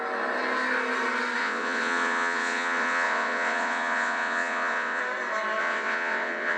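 Several small-displacement race car engines running together around the circuit, heard at a distance. Their overlapping steady engine notes shift slightly in pitch as the cars move through the course.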